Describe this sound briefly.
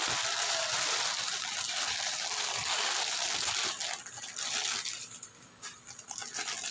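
Plastic packaging crinkling and rustling as it is handled and opened, a courier pouch and a clear plastic bag around a jersey. It comes in bursts with quieter pauses between them.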